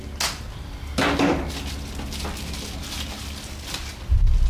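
Handling noises as a wire tie is worked off a bottle of compressor oil: a sharp click, a short rattle a second later, then a low thump near the end, over a steady low rumble.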